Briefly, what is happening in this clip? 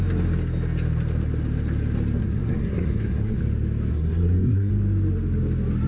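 Kobelco SK042 mini excavator's diesel engine running under work.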